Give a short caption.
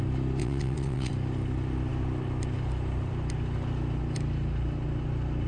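ATV engine running steadily under way on a rutted dirt track.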